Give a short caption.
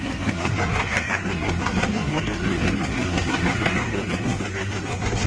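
EMD diesel locomotive (WDP4D) hauling an express train and working under load, heard from the coaches behind: its engine drones steadily over the running noise of the moving train.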